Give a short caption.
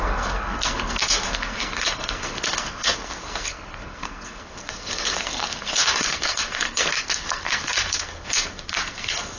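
Bubble wrap crinkling and crackling as it is cut open and unwrapped with a utility knife.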